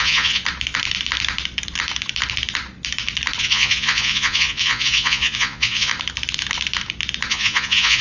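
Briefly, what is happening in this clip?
Typing on a Cat:( custom mechanical keyboard with H1 linear switches in an O-ring-mounted aluminium plate and GMK keycaps.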